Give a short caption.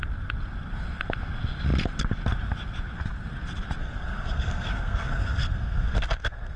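Wind buffeting the microphone and water rushing past an International Moth sailing dinghy under way, a steady rumbling noise with a constant hiss. Scattered sharp clicks and knocks come through the rush throughout.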